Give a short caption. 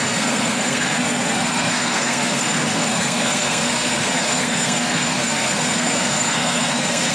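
Sikorsky VH-3D Sea King presidential helicopter running on the ground, a steady rush of turbine noise with a thin high whine.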